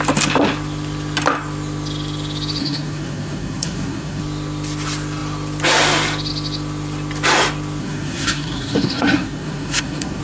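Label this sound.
hand saw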